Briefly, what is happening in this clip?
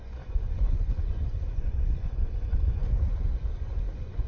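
Steady low rumble of wind buffeting a helmet-mounted camera and wheels running over a rough concrete and dirt track, with a few sharp clicks and knocks.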